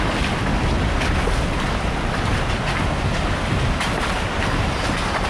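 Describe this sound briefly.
Wind rushing over a roof-mounted camera's microphone, over the low rumble of a truck driving on a rough, muddy dirt trail, with scattered small clicks and knocks.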